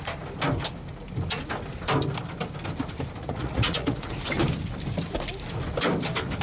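Rain with scattered hailstones striking nearby as irregular sharp hits, a few of them louder, from a severe thunderstorm's core. Under them runs a low rumble of wind on the microphone.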